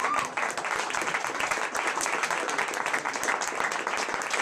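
Audience applauding, many hands clapping densely together.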